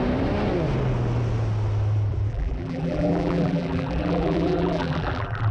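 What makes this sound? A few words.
UTV engine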